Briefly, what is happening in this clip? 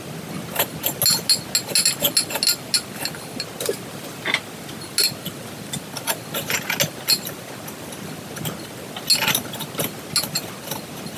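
Light, irregular clinks and small rattles of glass and metal as a frosted glass shade is handled and fitted on a ceiling fan's light-kit socket cup, some clinks ringing briefly.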